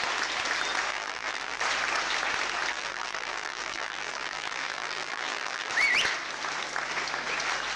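Audience applauding steadily: many hands clapping at once. About six seconds in, a brief high call rises in pitch over the clapping.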